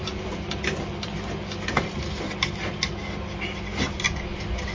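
Scattered light clicks and taps as a brass thermostatic bar mixer shower valve is handled and worked loose from its wall fixings.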